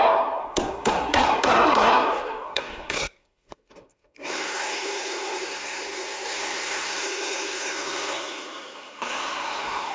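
A hammer taps the small nails of a hinge-mortise template into a door edge, several quick light taps over about three seconds. After a short pause a corded Bosch router starts and runs steadily at a high whine while cutting a hinge mortise. It is then switched off, and its pitch falls slowly as the bit spins down.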